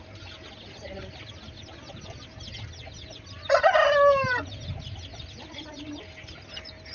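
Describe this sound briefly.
Chickens calling in the yard.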